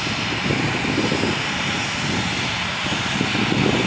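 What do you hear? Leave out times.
Jet engines of the Indonesian presidential Boeing 737 running as it rolls along the runway past the camera: a steady rushing noise with a high whine.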